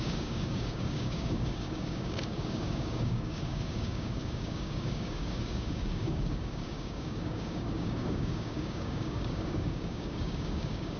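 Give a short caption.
Heavy rain falling on a car's windshield and body, over the steady low rumble of tyres on a wet expressway, heard from inside the cabin.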